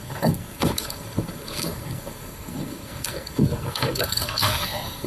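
Fishing tackle being handled: a baitcasting rod, reel and lure give a dozen or so scattered sharp clicks and light rattles.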